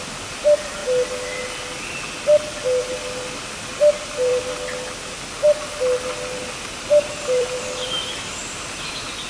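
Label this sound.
bird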